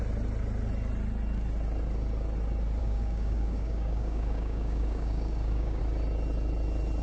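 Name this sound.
helicopter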